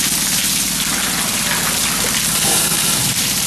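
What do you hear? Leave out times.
Water from a hose gushing and splashing steadily onto a wet concrete floor, with a low steady hum underneath.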